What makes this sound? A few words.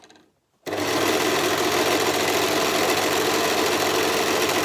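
overlocker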